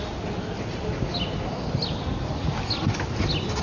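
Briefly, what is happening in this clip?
Friesian horse trotting in harness with a four-wheeled driving carriage on arena sand.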